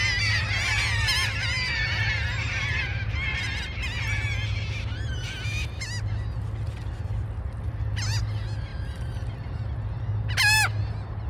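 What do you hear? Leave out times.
A flock of gulls calling.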